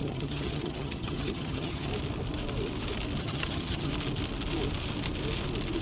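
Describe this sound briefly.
Rain hitting a moving vehicle's roof and windows in many small ticks, over a steady low rumble of wind and road noise heard from inside the car.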